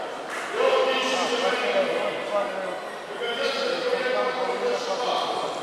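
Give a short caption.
Spectators' voices echoing in a large sports hall.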